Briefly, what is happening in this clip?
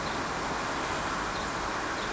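Steady outdoor background noise, with a few faint, short high chirps scattered through it.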